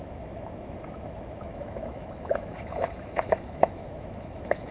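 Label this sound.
footsteps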